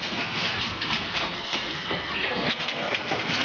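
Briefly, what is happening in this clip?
Storm wind blowing hard across the microphone with heavy rain: a loud, steady rushing with sharp clicks and taps scattered throughout.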